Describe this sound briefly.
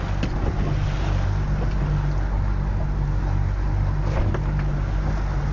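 Yamaha 115 outboard motor running steadily at trolling speed, with water rushing in the wake and wind on the microphone.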